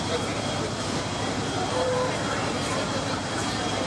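Indistinct voices talking over a steady, even background noise; no single event stands out.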